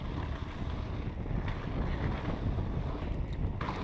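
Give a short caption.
Wind buffeting the camera microphone on a mountain bike riding fast down a rocky dirt trail. The tyres rumble over the dirt, and the bike rattles and clacks now and then over bumps.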